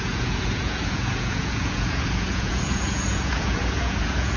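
A motor vehicle's engine running with a steady low rumble. A faint high-pitched tone comes in twice in the second half.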